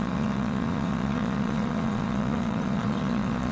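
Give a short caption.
Lelit Bianca dual-boiler espresso machine pulling a shot.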